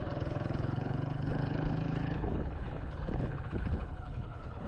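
Small motorcycle engine running steadily under way, then easing off a little over halfway through as the throttle is let off.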